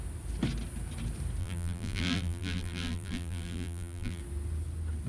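Light, scattered rustling and scratching in dry leaves and soil, a few short bursts with the busiest about two seconds in, over a steady high hiss and low hum.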